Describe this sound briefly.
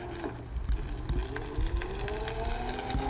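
Onewheel Original's hub motor whining faintly.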